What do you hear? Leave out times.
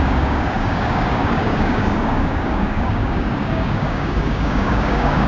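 City street traffic on a rain-wet road: a steady hiss of passing vehicles.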